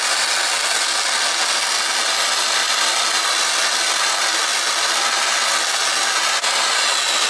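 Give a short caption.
Handheld gas torch burning with a steady hiss as its flame is played over a titanium exhaust header pipe to heat-colour it.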